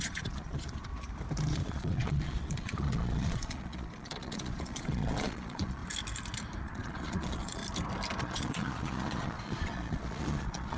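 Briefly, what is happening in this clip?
Car keys jangling, with scattered sharp clicks and knocks and low handling rumbles as someone moves about the driver's seat of a Dodge Super Bee.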